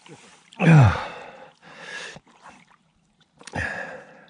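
A man's loud, heavy sigh about a second in, a breathy exhale falling in pitch, from a man who feels lightheaded. Softer breathy noises follow twice.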